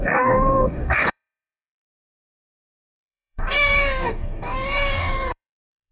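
Domestic cats meowing: three meows in quick succession, then after a pause two longer meows and one more near the end, each rising and falling in pitch.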